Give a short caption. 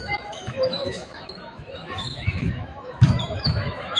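Several basketballs bouncing on a hardwood gym floor during warm-up layups and dribbling: a steady run of irregular, overlapping thuds, echoing in a large gym.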